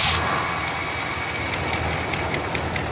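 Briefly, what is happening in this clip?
1968 Imperial's 440 cubic-inch V8 started.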